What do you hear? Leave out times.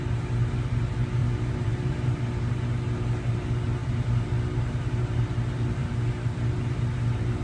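Steady low mechanical hum of a machine running, unchanging throughout.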